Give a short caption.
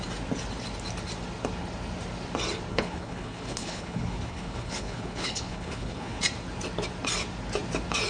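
Irregular clicks, taps and scrapes of a knife working small gizzard shad on a cutting board, over a steady low hum.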